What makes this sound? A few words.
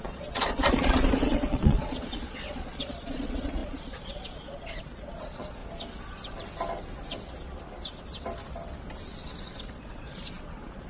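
bird wings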